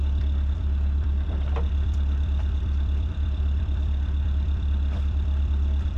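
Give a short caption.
Motor cruiser's engine running steadily at slow cruising speed, an even low drone.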